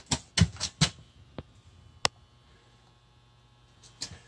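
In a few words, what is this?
clicks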